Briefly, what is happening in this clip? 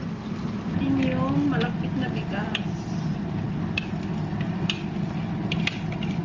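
Pork and chicken hearts sizzling steadily in a frying pan, stirred with a wooden spatula.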